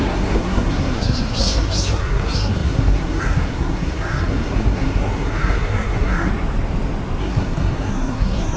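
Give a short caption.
Crow cawing.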